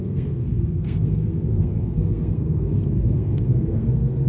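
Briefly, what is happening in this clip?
Steady road and engine rumble inside a moving car's cabin.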